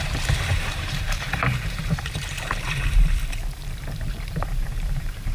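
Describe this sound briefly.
Kayak being paddled on calm creek water: paddle strokes, splashes and water lapping at the hull, over a low rumble.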